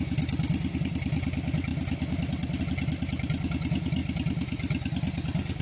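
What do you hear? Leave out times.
1987 Yamaha Virago's air-cooled V-twin running steadily through MAC aftermarket exhaust pipes, a fast, even train of exhaust pulses.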